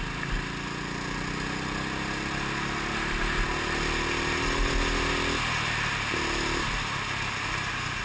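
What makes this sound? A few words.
kart engine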